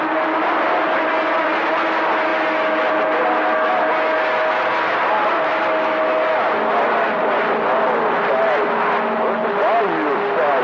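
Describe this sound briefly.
CB radio receiver on channel 28 putting out a loud wash of static with garbled, indistinct voices and a steady whistle tone over them.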